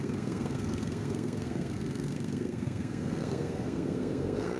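Many small motorcycle engines running together in a dense pack, a continuous mass of engine noise. Now and then single engines rev up and down, most clearly in the second half.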